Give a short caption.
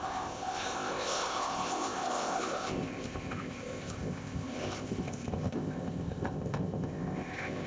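Ford Crown Victoria Police Interceptor's V8 engine being revved hard as the car is thrashed around a loose dirt field. The engine note climbs and drops over and over as the car accelerates and slides.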